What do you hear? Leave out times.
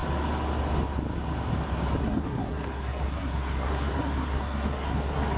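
Komatsu WA350 wheel loader's diesel engine running as the loader drives back and forth working dirt.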